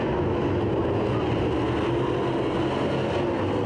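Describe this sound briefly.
Several dirt late model race cars' V8 engines running hard around a dirt oval, their engine notes rising and falling as they go around.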